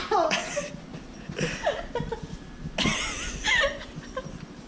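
Breathy laughter in several short bursts, with gasping breaths.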